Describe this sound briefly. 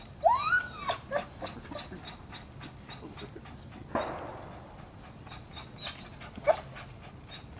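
K9 dog whining in short high-pitched yelps while gripping a bite suit.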